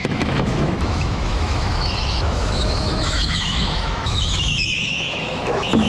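Rental go-karts driving hard on an indoor track, heard from the driver's seat: a continuous running noise with high whining tones that rise and fall several times as the kart speeds up and slows through the corners.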